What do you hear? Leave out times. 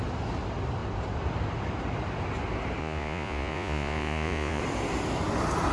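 City street traffic: a steady low rumble.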